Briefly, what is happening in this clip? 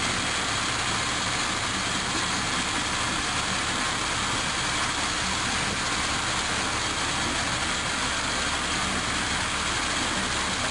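The engine of a miniature railway locomotive running steadily as the train travels, heard close up from behind the driver, with the noise of the running train mixed in.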